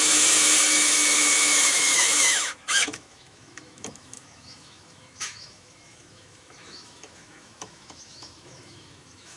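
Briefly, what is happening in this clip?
Corded electric drill working on a black plastic pipe joint.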